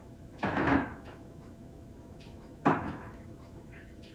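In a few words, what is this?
knock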